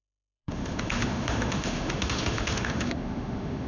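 Fingers typing on a laptop keyboard: quick, irregular key clicks that begin just under a second in and stop about three seconds in, leaving a low steady room hum.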